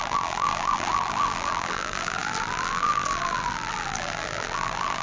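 A siren sound: a fast warbling tone, then one slow wail that rises and falls, then the fast warble again near the end.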